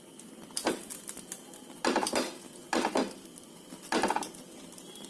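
Spatula pressing and scraping a flatbread against a nonstick frying pan: about five short scrapes spread over a few seconds.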